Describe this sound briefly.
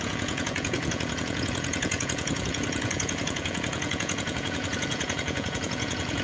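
Small single-cylinder diesel engines of paddy-field mud levelers running steadily under load as they drag leveling boards through rice-paddy mud that has begun to dry and turn sticky.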